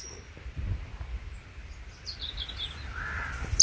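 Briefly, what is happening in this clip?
ACME 210.5 gundog whistle: three quick short pips, the recall signal to come back.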